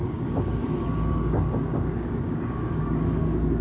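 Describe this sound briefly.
Eurotram running along its track.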